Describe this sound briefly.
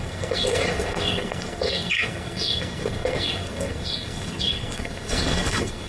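Cockatiels pecking and husking wheat grains on a plate.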